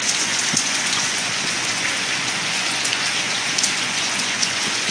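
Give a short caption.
Steady rain falling on a flat wet concrete rooftop, an even hiss with many single drops ticking and splashing close by.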